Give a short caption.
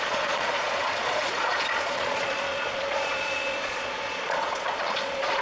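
Demolition excavator with hydraulic crusher jaws breaking up a building's concrete and brickwork.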